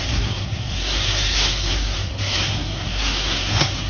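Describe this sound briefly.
Thin plastic shopping bags rustling and crinkling as groceries are packed, with a few sharp knocks of goods set down on the counter, over a steady low hum.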